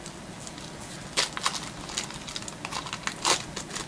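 Gold foil trading-card pack being torn open and crinkled by hand: short crackling rips and rustles that begin about a second in, the loudest near the end.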